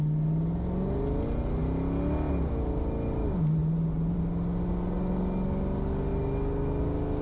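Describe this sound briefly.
Ford 5.0 V8 in a fox body Mustang accelerating hard from a pull-out, heard from inside the cabin.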